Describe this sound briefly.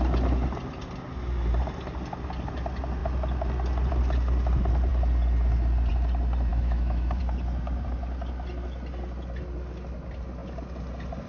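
Diesel engines of heavy earthmoving machines, a Komatsu D31P bulldozer and a dump truck, running with a steady deep rumble.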